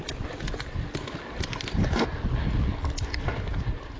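Mountain bike riding fast over a dirt forest trail: wind rumbling on the microphone, with the bike rattling and knocking over bumps and a heavier jolt about two seconds in.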